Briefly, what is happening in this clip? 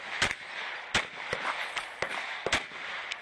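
Open-class race pistol fired in fast strings of shots at steel plates, rapid cracks with short gaps between them.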